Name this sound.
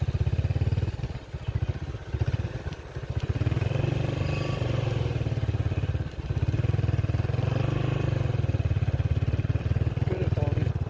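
motorcycle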